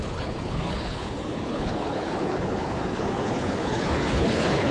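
Ocean surf washing onto the beach in a steady rush, with wind buffeting the microphone.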